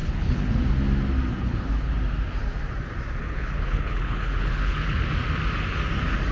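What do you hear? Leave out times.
Road traffic.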